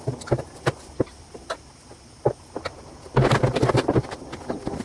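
Plastic pipe fittings and a plastic bottom-drain housing being handled: scattered light clicks and taps, with a short cluster of louder knocks about three and a half seconds in.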